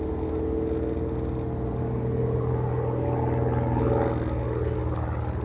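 Slingsby T67M Firefly's piston engine and propeller droning steadily from a distance as the aerobatic light aircraft flies its display, swelling slightly near the end.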